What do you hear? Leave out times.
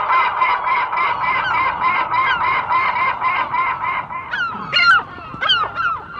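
A flock of gulls crying over and over with short, harsh, falling calls.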